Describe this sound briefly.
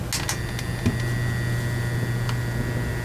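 A few light clicks and taps as a soldering gun is brought onto a battery terminal.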